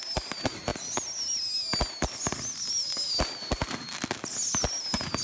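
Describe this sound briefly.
Consumer fireworks going off in quick succession: a dense run of pops and crackling bangs.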